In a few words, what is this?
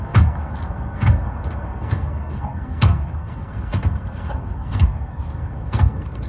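knocks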